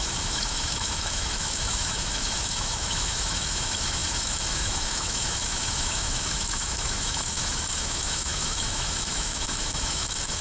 hydrophone recording of a water fountain
20 February 2010, ~14:00